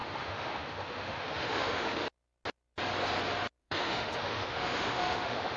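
A steady hissing rush of noise with a low hum beneath it, on an old film soundtrack. It cuts out to dead silence twice for a fraction of a second, about two and a half and three and a half seconds in, and a faint steady tone comes in near the end.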